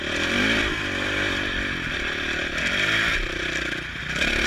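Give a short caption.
Dirt bike engine revving hard and backing off again and again as it is ridden around a motocross track, heard from the rider's helmet camera. Clatter from the bike over the rough ground runs under the engine.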